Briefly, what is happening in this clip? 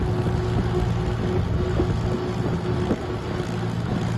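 Vintage tractor engine running steadily while the tractor drives along, heard from on board.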